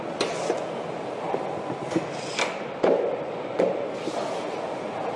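Factory assembly-hall noise: a steady background din with scattered sharp clicks and knocks of parts being handled, the two loudest knocks about three and three and a half seconds in.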